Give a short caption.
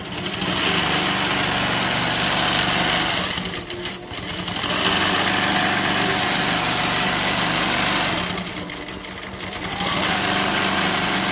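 Innova 26 longarm quilting machine stitching under its Mach 3 robotic autopilot, a steady run of motor and needle.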